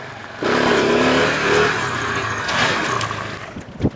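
A vintage van driving across wet gravel: engine running under throttle with tyre noise and spray. It comes up sharply about half a second in and fades away near the end.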